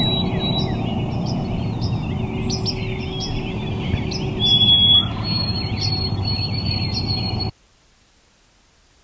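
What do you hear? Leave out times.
Wild turkey gobbling amid many songbirds' high chirps and whistled notes.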